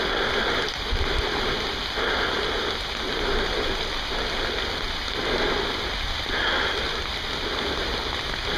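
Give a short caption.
Steady rain falling on forest leaves.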